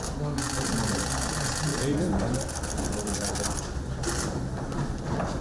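Press cameras' shutters firing in rapid continuous bursts, several runs one after another, over a murmur of voices.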